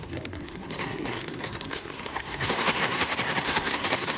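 Rapid, dense rustling and rattling, like dry material being shaken or handled close by, that gets louder about halfway through.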